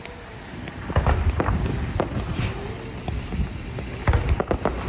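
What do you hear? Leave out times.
Aerial fireworks shells bursting with sharp bangs.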